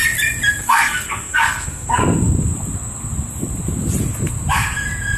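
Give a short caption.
A dog barking and yipping in short separate bursts, several times.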